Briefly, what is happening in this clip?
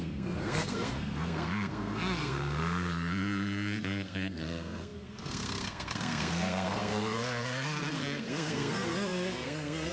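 Youth dirt bike engines revving and shifting as several bikes ride past one after another, the engine pitch climbing and dropping again and again, with more than one engine often heard at once.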